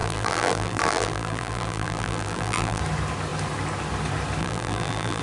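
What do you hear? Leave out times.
A metal spoon stirring and scraping in a metal kadai of simmering curry gravy.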